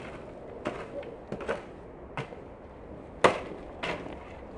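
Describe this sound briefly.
A garden hoe chopping into dry soil.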